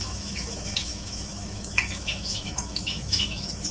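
Besan-battered pointed gourd (potol) slices shallow-frying in hot oil: a soft sizzle with scattered sharp crackles and pops of spattering oil.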